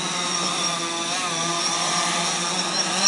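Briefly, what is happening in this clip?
Multirotor camera drone's propellers and motors humming with a steady high whine.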